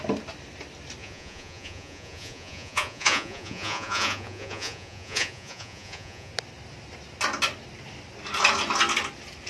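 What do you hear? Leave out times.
Irregular short clinks and rustles of handling.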